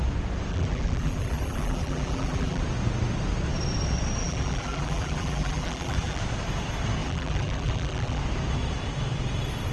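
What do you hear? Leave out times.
Steady rushing road noise recorded on a moving bicycle, mostly a low rumble: wind on a helmet-mounted action camera's microphone mixed with the engines of slow traffic alongside.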